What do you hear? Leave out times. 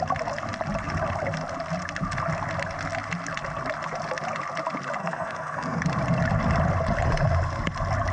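Underwater scuba-diving sound: a diver's exhaled breath bubbling out of the regulator, over a steady muffled water noise.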